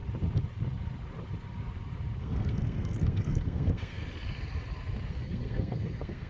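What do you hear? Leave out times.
Wind buffeting the microphone in a steady low rumble while riding along a road, with the vehicle's running noise underneath.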